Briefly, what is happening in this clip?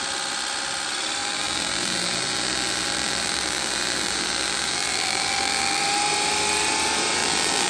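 Electric forklift motor spinning up under a motor controller, a steady whir that rises slowly in pitch and loudness as its speed is raised from about 950 to 1800 RPM.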